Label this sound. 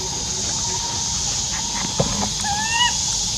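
monkey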